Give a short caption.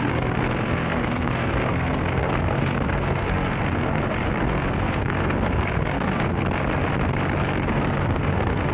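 Triumph Bonneville's parallel-twin engine pulling along the road, heard from a bike-mounted camera under heavy wind noise.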